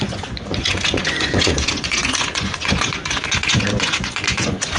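American Bully puppies scrambling and pawing at each other on a padded mat, making a quick, uneven run of light clicks and scratches.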